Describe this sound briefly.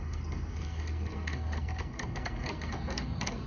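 Small irregular metal clicks and ticks of a precision screwdriver turning screws into the steel frame of an Asus G20AJ desktop, over a low steady hum.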